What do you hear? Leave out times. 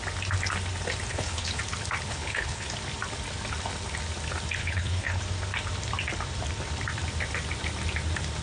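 Breaded corn dogs deep-frying in hot oil: a steady sizzle full of small irregular crackles and pops, with a few sharper clicks.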